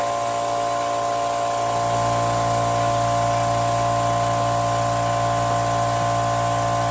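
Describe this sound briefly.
Electric air compressor running steadily while a lawn tractor tire's new inner tube is inflated through its valve stem.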